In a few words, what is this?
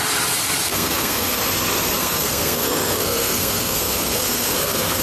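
hiss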